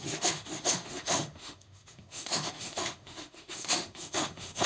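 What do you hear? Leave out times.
Wooden marking gauge's sharp pins scraped rapidly back and forth along a thin sheet, scoring it through to cut off strips.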